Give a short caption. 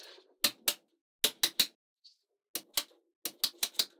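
Small magnetic balls snapping onto one another: about two dozen sharp clicks at an uneven pace, often in quick pairs or threes, as balls are placed one by one.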